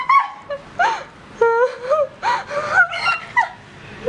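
Excited high-pitched shrieks and laughter from young women and girls, a quick run of short squealing cries that rise and fall in pitch, as a rubber-banded watermelon bursts open.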